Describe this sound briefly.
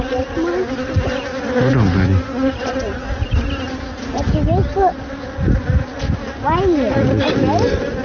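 Many honey bees buzzing in a steady hum, with single bees' buzz rising and falling in pitch as they fly close by. Occasional low thumps break in.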